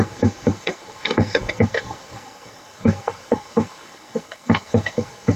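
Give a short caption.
Mourning dove's beak pecking seed off a hard tabletop feeder.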